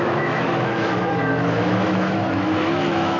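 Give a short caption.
Speedway race cars racing on a dirt oval, several engines at once, their pitch rising and falling as they rev through the turns and pass. The sound changes abruptly a few times as one clip gives way to another.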